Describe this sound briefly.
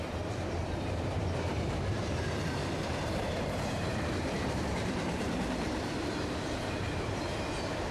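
CSX intermodal train passing at speed.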